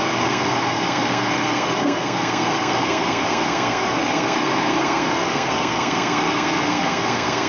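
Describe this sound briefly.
Metal shaper running steadily.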